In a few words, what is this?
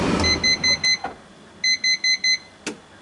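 tumble dryer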